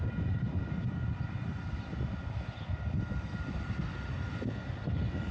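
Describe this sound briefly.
Wind buffeting the microphone in uneven gusts of low rumble.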